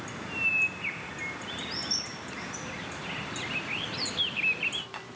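Birds chirping outdoors: several short, separate calls, some sliding up and down in pitch, over a steady background hiss of outdoor ambience.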